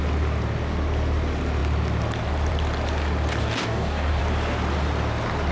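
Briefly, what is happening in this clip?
Boat engine running steadily with a low hum, under a haze of water and wind noise.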